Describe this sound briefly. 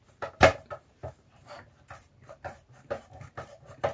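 Screws being turned by hand with a screwdriver into the plastic fan casing of a Hoover C1417 vacuum cleaner motor: irregular clicks and short scratchy runs as the screws turn, with pauses between screws.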